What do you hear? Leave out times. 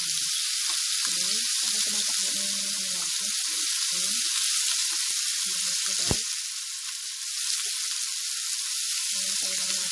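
Chicken thighs frying in hot oil in a nonstick pan, a steady loud sizzle as the pieces are turned with tongs.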